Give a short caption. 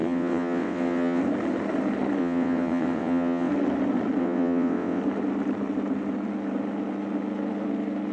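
Oster Versa 1400-watt blender running on low speed, churning frozen mango and cream into ice cream while the tamper pushes the thick mix down to the blades. It starts abruptly and holds a steady motor hum, with a fainter tone above it that wavers as the mixture churns.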